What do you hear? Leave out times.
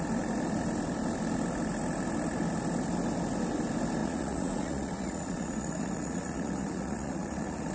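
JCB 3DX backhoe loader's diesel engine running steadily under load as the machine works loose earth.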